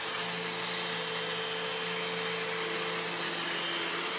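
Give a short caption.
Hoover Elite Rewind upright vacuum running steadily over sand-strewn carpet, its motor hum carrying several steady tones.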